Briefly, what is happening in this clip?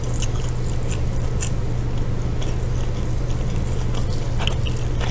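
Close-up chewing and crunching of a fried kimchi-cheese rice ball.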